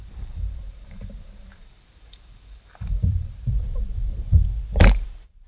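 Handling noise on the camera: muffled bumps and rumbles, then one loud sharp knock about five seconds in.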